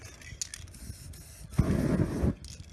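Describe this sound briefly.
Aerosol spray paint cans being handled.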